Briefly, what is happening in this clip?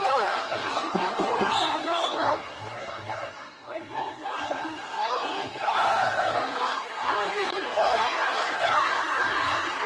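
Crowd of spectators at a kickboxing bout shouting and cheering, many voices at once.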